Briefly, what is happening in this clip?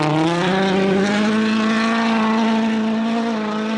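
M-Sport Ford Fiesta WRC rally car's 1.6-litre turbocharged four-cylinder engine.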